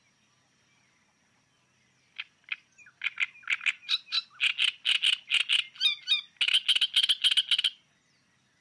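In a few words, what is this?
songbird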